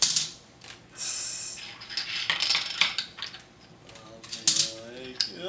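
Plastic Connect Four checkers clattering: a checker dropped into the upright grid rattles down into its slot, with more clicks of checkers being picked up from the pile on the table. There are several separate clicks and rattles, with one at the very start and another cluster about three-quarters of the way through.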